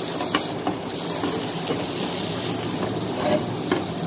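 Melted butter sizzling in a nonstick frying pan as a split pav bun is pressed cut side down into it to toast. A steady sizzle with a few faint crackles, the hiss easing slightly near the end.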